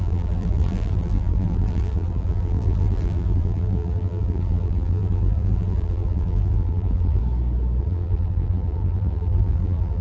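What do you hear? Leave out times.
Steady low engine and road drone heard inside a truck's cab while cruising at highway speed.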